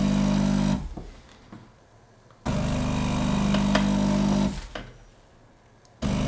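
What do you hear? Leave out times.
Delonghi Dinamica Plus superautomatic espresso machine's vibration pump buzzing in pulses as it extracts a 'long' coffee.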